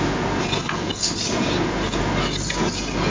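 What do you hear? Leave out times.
Computer mouse clicks.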